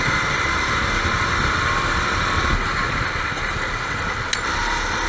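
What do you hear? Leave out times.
Several go-kart engines racing, their pitch repeatedly climbing under throttle and dropping off as the karts brake for corners, with the engine notes overlapping. A few brief sharp knocks stand out above them.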